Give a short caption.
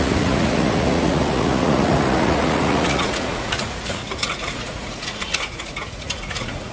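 Surf breaking and rushing up a sandy beach around a grounded sailing yacht.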